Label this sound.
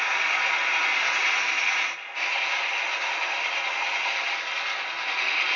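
locomotive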